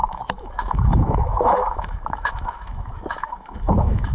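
Sea water sloshing and gurgling around a waterproof action camera held at the surface, dipping in and out of the water, with small splashes and bubble clicks. The sloshing swells louder about a second in and again near the end.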